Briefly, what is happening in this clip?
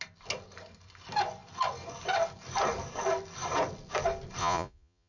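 A single sharp click.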